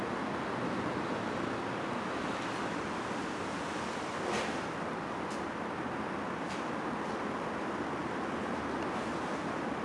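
Steady, loud noise with no distinct pitch or rhythm, with a few short, sharp clicks about halfway through.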